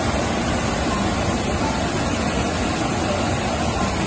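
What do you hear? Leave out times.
Rocky stream in spate, white water rushing over and between boulders in a steady, loud rush.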